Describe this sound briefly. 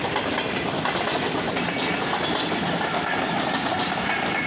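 Pakistan Railways Rehman Baba Express passenger train passing close by.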